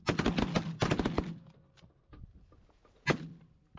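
Volley of shotgun blasts from several hunters firing in quick succession for about a second and a half, then one last shot about three seconds in.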